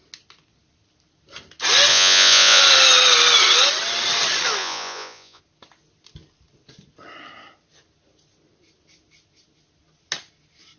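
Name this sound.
electric drill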